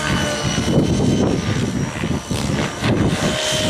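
Nitro-engined radio-controlled model helicopters flying low aerobatic flips. A steady high-pitched engine whine runs over the rough chop of the rotor blades, which swells and fades as the helicopters manoeuvre.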